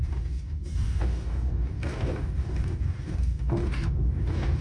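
Bare hands patting, pressing and scooping a heap of loose powder made of crushed gym chalk, cornstarch and holi powder: soft puffing, crumbly crunches about once a second, with a few sharper clicks.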